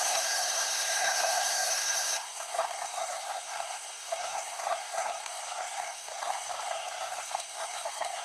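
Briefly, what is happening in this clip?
Steady background hiss with faint scattered ticks.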